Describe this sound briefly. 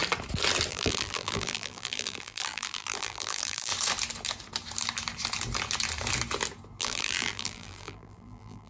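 Crinkly plastic wrappers of Lotte Choco Pie snack cakes being torn open and crumpled by hand, one packet after another.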